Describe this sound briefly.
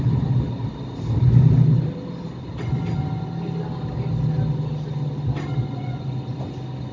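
Hong Kong Light Rail car running along its track, heard from inside the cabin: a steady low rumble with a faint steady whine.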